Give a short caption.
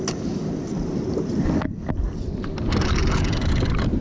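Small fishing boat underway: a steady rush of engine and water noise.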